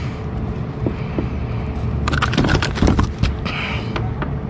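Knocks, taps and slaps in a quick cluster through the middle, from a fluke being handled and flipped over on a plastic kayak deck, over a steady low rumble of wind on the microphone.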